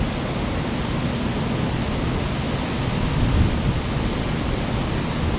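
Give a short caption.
Many electric fans (box fans, pedestal fans and air circulators) running together, a steady rush of air, with some uneven low buffeting of air on the microphone.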